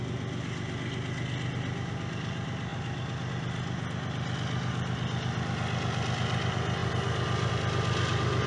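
Two GE diesel-electric freight locomotives, led by a BNSF ES44C4, running as they approach, their engines a steady low drone that grows steadily louder as the units draw near.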